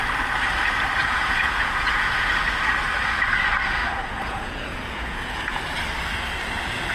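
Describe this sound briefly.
Wind rumble on a bicycle-mounted camera's microphone while riding in city traffic, with the sound of passing vehicles.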